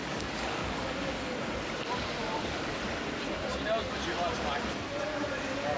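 Indoor pool hall ambience: a steady wash of splashing water, with faint voices echoing in the hall.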